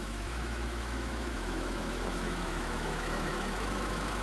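Honda Stream's four-cylinder engine idling steadily.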